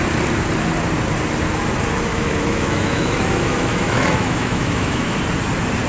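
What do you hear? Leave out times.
Street traffic on a flooded road.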